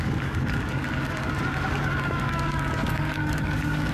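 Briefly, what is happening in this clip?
Electric Formula Student race car driving slowly on asphalt: a steady drivetrain hum with a thin whine that drifts slightly in pitch, and scattered small ticks.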